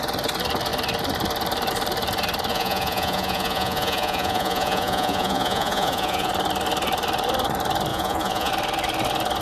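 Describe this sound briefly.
Farm tractor engine running steadily at idle, an even mechanical drone with no change in speed.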